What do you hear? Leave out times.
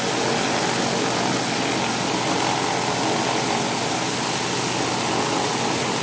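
A Douglas DC-3's Pratt & Whitney R-1830 Twin Wasp fourteen-cylinder radial engines running at a steady speed on a ground run, with the propellers turning. Loud and even throughout.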